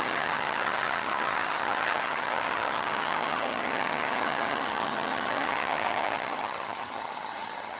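Anadolu Isuzu Citiport 12 city bus pulling in to a stop, its engine and tyres making a steady, loud noise. The sound eases off about six seconds in as the bus slows beside the kerb.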